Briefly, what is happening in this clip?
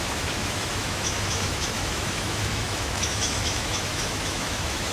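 Gentle rain falling steadily on trees, a soft, even patter of drops.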